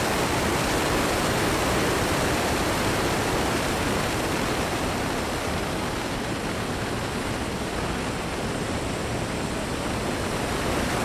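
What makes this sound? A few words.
wind noise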